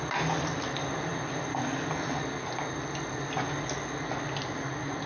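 A wooden spatula stirring okra curry with coconut milk in a clay pot: soft, wet squishing with a few light taps of the spatula against the pot, the sharpest just after the start.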